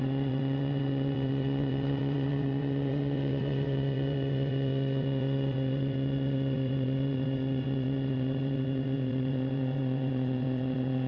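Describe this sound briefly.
Multiplex Mentor RC plane's electric motor and propeller running at a steady speed in flight, heard close up from a camera on the airframe, with a steady rush of air underneath.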